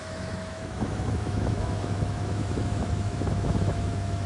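Water-ski tow boat's engine running steadily under way, with water rushing in the wake and wind buffeting the microphone; the engine hum grows louder about a second in.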